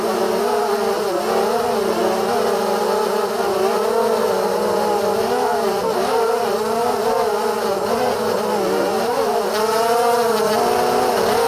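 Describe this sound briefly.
DYS BE1806 2300KV brushless motors spinning 5-inch props on a ZMR250 racing quadcopter, whining steadily in flight, the pitch wavering up and down with the throttle.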